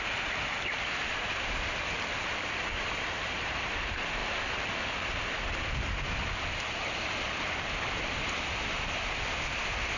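Small waves washing steadily onto a sandy beach, a continuous soft hiss of surf, with a brief low rumble a little past halfway.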